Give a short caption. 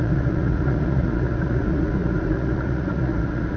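Steady car engine and road noise of a car being driven, as picked up by a dashcam: a low, even drone with no separate events.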